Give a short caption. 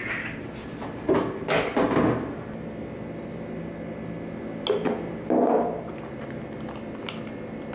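Electric rice cooker being loaded and set, with clunks and knocks from the inner pot and lid.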